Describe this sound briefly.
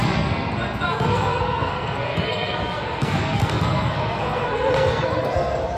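Echoing hubbub of a busy indoor volleyball hall: indistinct chatter and calls from players on several courts, with occasional sharp slaps and bounces of volleyballs on the hard floor.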